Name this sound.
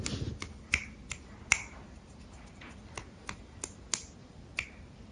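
clicks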